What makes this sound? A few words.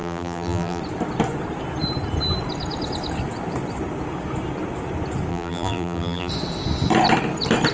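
hand mixer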